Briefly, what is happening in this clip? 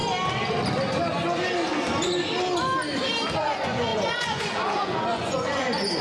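Basketball game on a wooden indoor court: the ball bouncing, short shoe squeaks and players' and spectators' shouts, echoing in a large hall.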